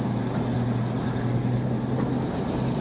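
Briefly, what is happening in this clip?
Twin Maybach diesel engines of a Class 42 'Warship' diesel-hydraulic locomotive working the train, a steady engine drone over carriage wheel noise and wind, heard from an open carriage window behind the locomotive.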